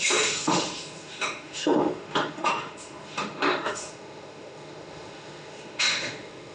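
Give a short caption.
Irregular clicks and clanks of plumbing fittings and a braided flexible hose being handled while the water heater's outlet is connected.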